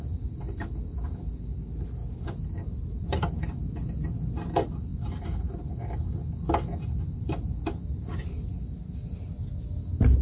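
Scattered light clicks and taps of a small spring and plastic parts being worked into a pickup's fog light mounting by hand, with a sharper knock near the end, over a low steady rumble.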